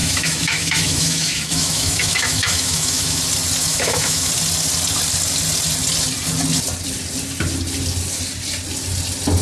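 Tap running into a sink while paint palettes are scrubbed with a brush under the stream, with scattered clatters and knocks as the palettes are handled.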